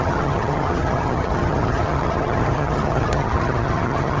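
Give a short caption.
Steady in-flight cabin noise inside an Airbus A350-1000 airliner: an even rush of air and engine noise with a low hum underneath.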